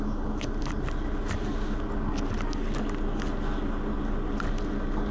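Mercedes-Benz Citaro city bus engine idling steadily while the bus stands at a stop, with a scattering of short light clicks over the hum.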